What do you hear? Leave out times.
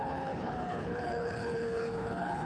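Dwarf race cars' motorcycle engines running in a race, several at once, their pitch rising and falling as they accelerate and lift through the turns.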